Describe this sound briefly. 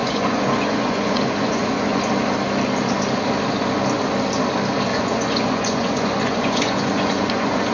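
Reef aquarium's water circulation running: a steady trickle of moving water with a low hum and scattered small drips.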